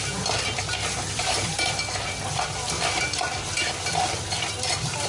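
Spice masala frying in oil in a pan and being stirred with a spoon: a steady sizzle with irregular sharp knocks and scrapes of the spoon against the pan.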